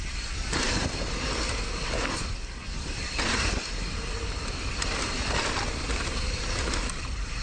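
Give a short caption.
Downhill mountain bike descending a rough trail: a steady, loud rush of riding noise with frequent small knocks and rattles.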